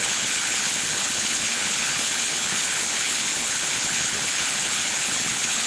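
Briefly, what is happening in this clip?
Steady hissing noise of sawmill machinery running.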